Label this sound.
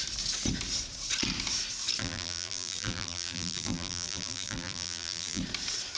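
thumps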